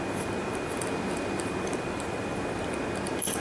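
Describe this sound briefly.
Small metal e-cigarette atomizer parts clicking against each other and the tabletop as they are picked up and fitted together: about five separate light clicks.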